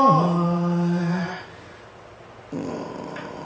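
Male singer holding a sung note, then sliding down to a lower note held for about a second before it stops. After a short lull, quiet accompaniment comes back in about two and a half seconds in.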